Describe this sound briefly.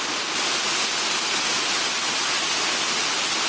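Waterfall pouring over a rock ledge into a pool: a steady, loud rushing of water with no change in level.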